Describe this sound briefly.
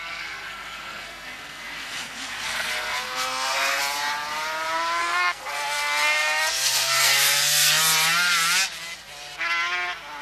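Two-stroke Grand Prix racing motorcycle engines at high revs, the pitch climbing through the gears and dropping again as the bikes pass and brake for corners. The sound jumps abruptly at several cuts between shots.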